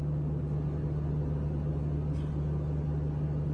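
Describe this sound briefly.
Steady cabin noise of an Airbus A321 in flight: its CFM56 turbofan engines droning with the rush of airflow, under a strong constant low hum.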